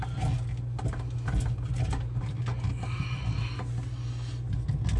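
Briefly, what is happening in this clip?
A quarter-inch nut driver working a small screw loose from the plastic floor of a dishwasher tub: scattered clicks, scrapes and rubbing over a steady low hum. The screw is stiff with built-up gunk.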